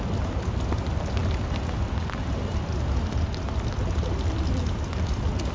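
Rain falling, with scattered drips ticking over a steady low rumble.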